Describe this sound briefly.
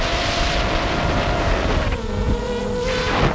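Miniquad racing drone's four 2204 brushless motors and props, heard from the camera on board: a buzzing whine whose pitch swings up and down constantly with the throttle.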